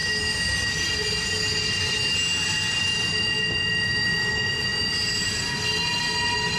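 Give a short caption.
Double-stack intermodal freight cars' wheels squealing against the rail as the train rounds a tight 45-degree curve: several steady high-pitched squeals that shift and overlap, over the low rumble of wheels on track.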